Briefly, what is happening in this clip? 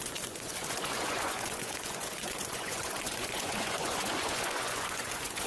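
A wood campfire crackling.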